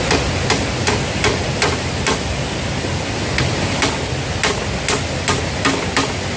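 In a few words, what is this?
hammer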